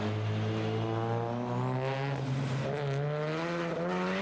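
Nissan Silvia S15's engine and exhaust accelerating hard as the car pulls away. The engine note climbs, drops back a little over two seconds in as it shifts up a gear, then climbs again.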